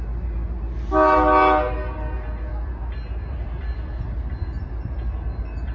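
A Nathan Airchime RS-3L three-chime locomotive horn on a BNSF Dash 9-C44CW sounding one short blast about a second in, over the steady low rumble of the approaching train.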